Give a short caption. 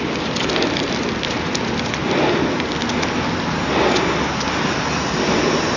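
Steady rushing noise of riding a bicycle along a road: wind on the microphone and road noise, with passing traffic.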